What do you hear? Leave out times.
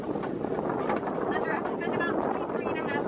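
Safari ride truck running along the rough track: a steady rumble of engine and road noise.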